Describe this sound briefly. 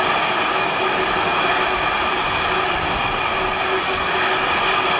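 Container flat wagons of a long intermodal freight train rolling past on the track: a steady rolling noise of wheels on rails, with steady ringing tones over it.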